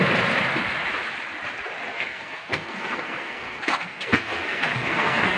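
Sea water washing and splashing against a fishing boat's hull: a steady rushing hiss that swells and eases, with a few sharp knocks near the middle.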